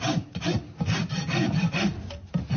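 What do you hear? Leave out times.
Scattered scrapes and clicks of hand tools on a horse's hoof.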